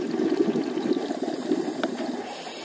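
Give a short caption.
Scuba diver's breathing through a regulator, heard underwater.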